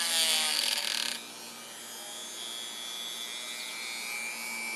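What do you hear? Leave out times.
Handheld rotary tool with a cut-off wheel cutting a metal piece held in a vise, its high whine rising and falling as the wheel bites and eases off.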